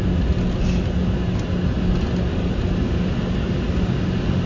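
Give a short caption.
Cabin noise of an Embraer E190 on the taxiway: a steady low rumble from its GE CF34 turbofans.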